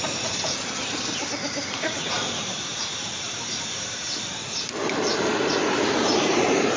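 Handheld butane torch on a gas canister clicking as it is lit about four and a half seconds in, then its flame burning with a steady rushing noise.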